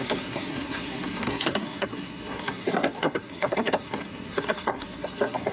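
Gloved hands wiggling an ignition coil in the spark plug well of a supercharged 5.0 V8: bursts of clicks and rattles from the coil and its connectors. Under them is the steady drone of a shop fan.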